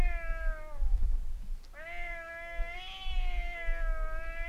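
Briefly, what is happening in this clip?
Stray cats yowling at each other.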